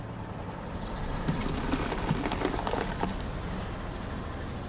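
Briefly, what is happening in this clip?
Car tyre slowly rolling over bell peppers on asphalt, over the low rumble of the car's engine and tyres.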